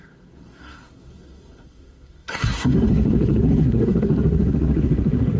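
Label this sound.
motorcycle engine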